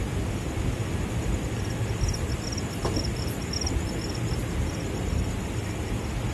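Crickets chirping in rapid, evenly pulsed trills, loudest in the middle, over a steady low rumble and hiss.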